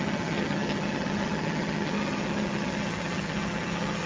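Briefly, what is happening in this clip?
Engine running steadily at an even speed.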